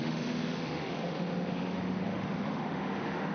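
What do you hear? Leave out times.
Pre-war racing car's engine running hard as the car drives past, its pitch rising and falling with the throttle.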